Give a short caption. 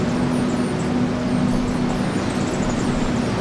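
Outdoor park ambience.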